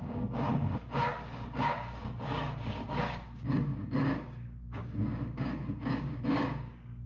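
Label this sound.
hand saw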